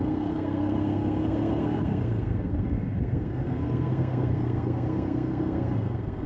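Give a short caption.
A Royal Enfield Himalayan's 411 cc single-cylinder engine running on the move, its note rising and falling with the throttle.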